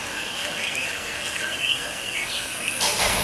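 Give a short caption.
A dense outdoor chorus of small animals calling, many short chirps over a steady high drone.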